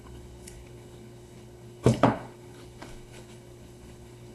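Two quick knocks on the table, a fraction of a second apart, about two seconds in, such as a bottle being set down, over a faint steady hum.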